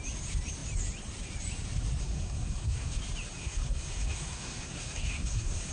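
Outdoor ambience: faint, warbling bird calls come and go over a low, uneven rumble of wind on the microphone.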